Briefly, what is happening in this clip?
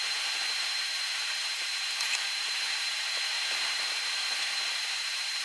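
Steady hiss with a faint, steady high whine. A handful of sharp small clicks and taps are scattered through it as a graphics card, its heatsink and small tools are handled on a desk.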